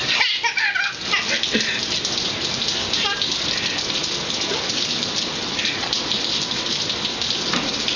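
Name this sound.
rain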